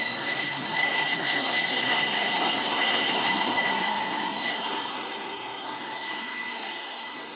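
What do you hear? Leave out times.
Modern electric streetcar passing close by and running off down the street, a high steady whine over the rumble of its wheels on the rails.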